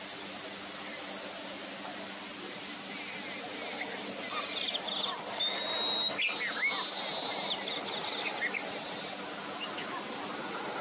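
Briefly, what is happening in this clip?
Steady high-pitched insect trill.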